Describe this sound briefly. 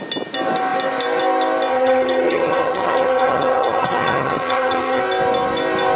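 Air horn of a GE ES44AC diesel-electric locomotive (CN 3815) sounding the long, long, short, long grade-crossing signal as the freight train approaches. A rising rumble of the oncoming train comes first and stays under the horn throughout.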